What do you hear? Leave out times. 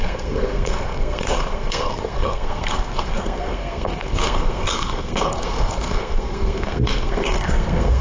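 Close-miked mouth eating pav bhaji (soft bread rolls with mashed vegetable curry).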